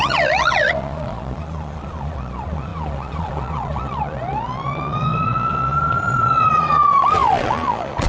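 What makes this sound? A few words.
siren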